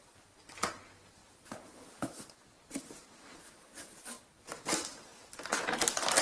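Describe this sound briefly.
Cardboard box and plastic packaging being handled: scattered light taps and clicks.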